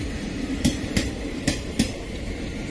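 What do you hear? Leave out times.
Indian Railways express passenger coaches rolling past close by, their wheels clacking over rail joints in quick pairs and clusters over a steady low rumble.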